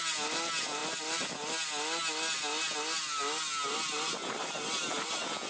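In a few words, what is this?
engine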